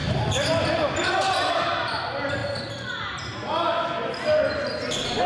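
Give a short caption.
Basketball dribbled on a hardwood gym floor, with players' voices calling out over the bounces. The sound echoes around a large gym.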